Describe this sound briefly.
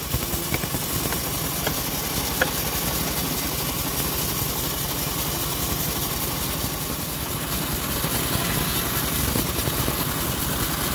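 Homemade band sawmill running and ripping through an acacia log.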